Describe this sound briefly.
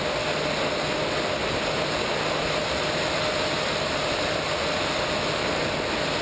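Electric motor and propeller of a 3 m RC plane running steadily in flight, heard from a camera mounted on board, under a loud rush of wind.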